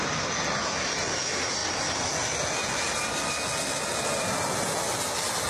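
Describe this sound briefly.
Jet airliner's engines on low final approach, passing close overhead.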